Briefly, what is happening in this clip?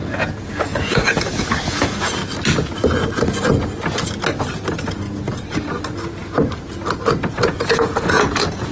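Aluminium magneto side cover of a moped engine being worked onto the crankcase by hand: scattered light clicks, taps and scrapes of metal on metal.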